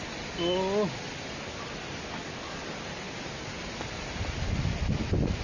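Wind blowing across the phone's microphone: a steady rushing hiss, with gusts buffeting the mic in low rumbles near the end. A short voiced sound from the man comes about half a second in.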